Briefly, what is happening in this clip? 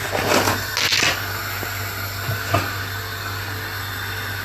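Kitchen handling noises: a run of small knocks and clinks of dishes and utensils on a stone countertop.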